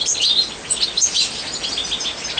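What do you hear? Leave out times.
A flock of European goldfinches twittering, with many short, high chirps and curling call notes overlapping without a break.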